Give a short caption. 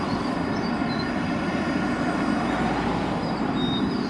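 A thin, steady high-pitched whistle tone, with a slightly lower tone beeping on and off in short dashes: a high-pitched oscillating whistle from an unidentified source.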